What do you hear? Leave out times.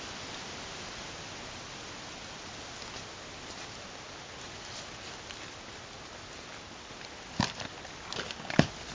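A steady, even hiss.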